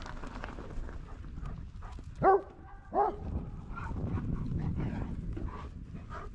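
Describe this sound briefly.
A dog barking.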